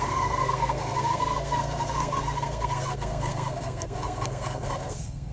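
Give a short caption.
Electric motor and gears of a scale RC crawler whining under load as it climbs a steep slope, the pitch wavering with throttle and wheel grip.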